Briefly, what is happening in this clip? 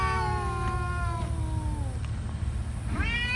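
An orange tabby and a brown tabby stray cat yowling back and forth: about five long, drawn-out yowls that waver up and down in pitch.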